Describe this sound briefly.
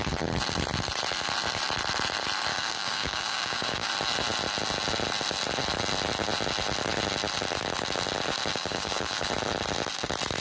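MIG/MAG welding arc from a Multipro MIG-MAG 250NF G KR II welder running a CO2-shielded bead.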